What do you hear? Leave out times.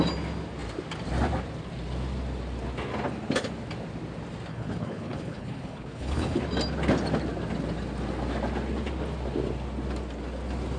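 Off-road vehicle's engine running at a crawl through a rocky creek crossing and up onto boulders.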